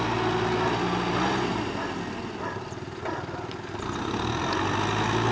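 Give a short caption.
Kubota M6040SU tractor's four-cylinder diesel engine running under work.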